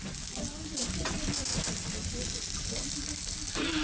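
A smelt and home fries sizzling in a cast iron skillet on a wood stove, a faint steady frying hiss with small crackles.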